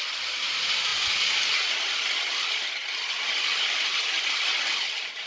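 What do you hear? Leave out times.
Electric motors and gearboxes of a toy RC rock crawler truck whirring steadily as its wheels spin against a doorstep.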